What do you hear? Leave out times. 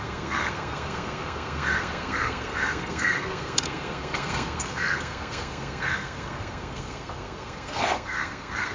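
Crows cawing repeatedly in short runs of two to four calls.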